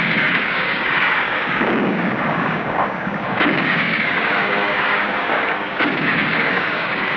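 Artillery fire: about four heavy gun blasts, roughly two seconds apart, each followed by a rumbling fade.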